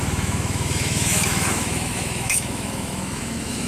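A small engine idling nearby with a steady, even putter, and a single sharp clink about two and a half seconds in.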